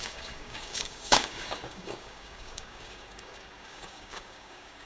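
Handling noise at a diamond painting work table: a few sharp clicks and taps in the first second and a half, then faint rustling.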